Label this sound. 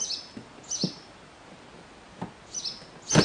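drill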